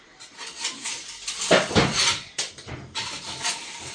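Metal putty knife scraping loose, peeling paint off a plastered wall in irregular strokes, the loudest about two seconds in. The flaking paint is being stripped back so it stops lifting further.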